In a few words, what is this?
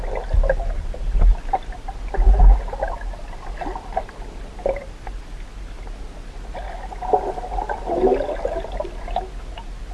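underwater water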